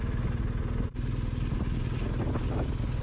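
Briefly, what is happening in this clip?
BMW R1250GS's boxer-twin engine running while the motorcycle is ridden, with a heavy, steady low rumble and scattered short knocks.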